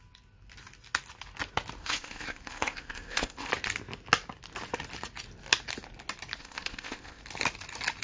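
Clear plastic packaging of a trading-card deck crinkling and crackling in irregular bursts as hands handle it and take out the cards. It starts about half a second in, with the loudest crackle near the end.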